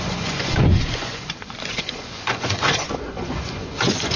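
A sharp knock about a second in, then a scatter of small clicks and rattles, and another knock near the end.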